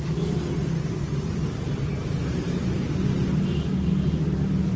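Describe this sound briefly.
A steady, loud, low engine-like hum with a droning pitch, under faint rustling of a clear plastic sheet being unfolded and handled.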